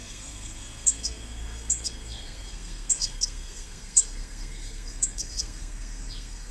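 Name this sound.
bird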